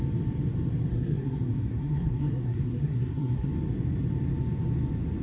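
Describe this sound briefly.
Steady low cabin roar of a Boeing 757-200 in flight, heard from a window seat over the wing: engine and airflow noise, with a faint steady high tone above it.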